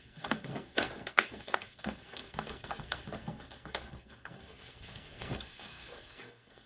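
A cloth wiping and rubbing the clear plastic case of a Power Mac G4 tower: a run of short, irregular rubbing strokes that thin out and stop about six and a half seconds in.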